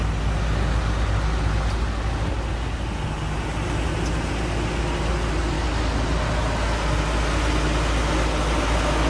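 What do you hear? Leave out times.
Wind rumbling on the microphone over a steady motor-vehicle hum.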